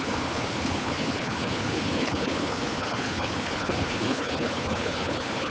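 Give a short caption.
Small spring spouting from a crack in a rock face and splashing onto mossy stone close by: a steady rush of falling water.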